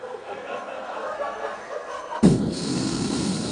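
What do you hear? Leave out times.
Audience laughing.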